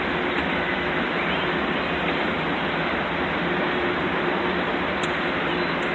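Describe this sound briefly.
Steady outdoor background noise, an even hiss and hum with no distinct source.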